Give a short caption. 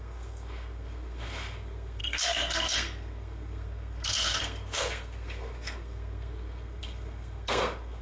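Short, scattered bursts of rustling and scraping, about seven in all, as artificial pine stems are pushed and worked into a candle ring built on a metal frame. A steady low hum runs underneath.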